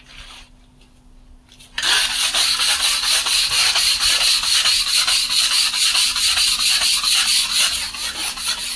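Stiff hand brush scrubbing a wet cement floor in quick back-and-forth strokes, several a second. It starts about one and a half seconds in and stops shortly before the end, with a stroke or two after. The floor is being rubbed clean after bleaching powder was spread on it.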